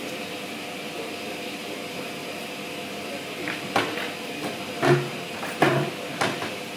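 A steady room hum, then about four sharp knocks and clicks in the second half: the parts of a knockdown table being handled and fitted together during assembly.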